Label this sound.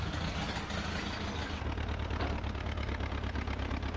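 tractor engine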